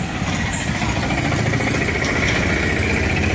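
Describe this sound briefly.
Road traffic.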